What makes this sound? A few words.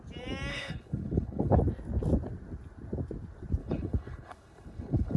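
calf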